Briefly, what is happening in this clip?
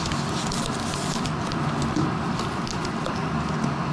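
Trading cards being handled and laid down on a card mat: scattered light clicks and taps.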